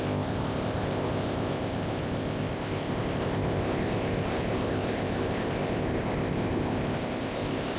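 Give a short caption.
Ocean surf washing continuously onto a shore.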